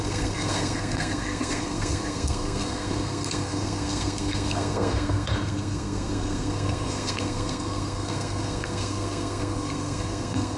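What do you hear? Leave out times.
Light clicks and taps of kitchen tongs and a plate being handled.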